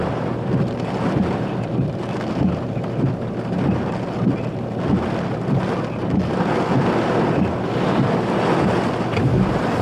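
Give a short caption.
Thunderstorm wind and rain on the microphone: a steady rushing noise with frequent sharp pops.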